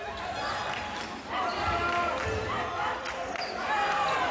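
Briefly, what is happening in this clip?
A basketball bouncing on a hardwood gym court during live play, with players' voices calling out.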